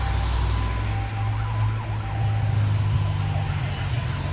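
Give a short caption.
Fire engine sirens, faint under a steady low rumble of road traffic.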